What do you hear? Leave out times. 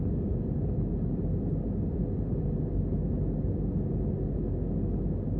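Airbus A320neo airliner heard from inside the cabin behind the wing: a steady, loud drone of the jet engines and rushing air during the climb-out.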